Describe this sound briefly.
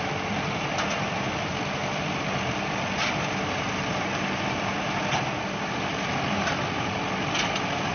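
Mahindra combine harvester running steadily while it cuts rice: a continuous engine and machinery drone, with occasional short sharp ticks.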